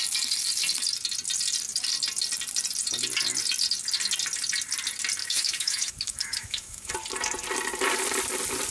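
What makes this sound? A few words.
frying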